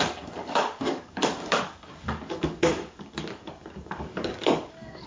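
Metal latches on a hard-shell cello case being flipped open one after another: a string of sharp clicks and snaps, the loudest about three seconds in.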